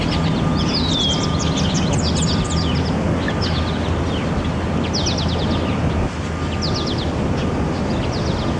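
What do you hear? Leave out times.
Wild birds calling over a steady low hum and background noise.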